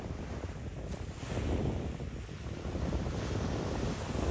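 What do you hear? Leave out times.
Wind buffeting the microphone.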